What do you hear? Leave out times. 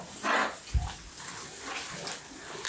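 Beef cattle moving in a barn pen at close range.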